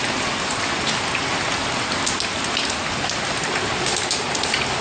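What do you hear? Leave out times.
Steady rain falling on a wet path and puddles, with sharp single drops clicking close by throughout.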